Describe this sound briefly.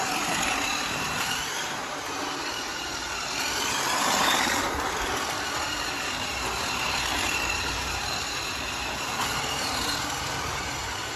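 Toy remote-control racing car driving across a tiled floor.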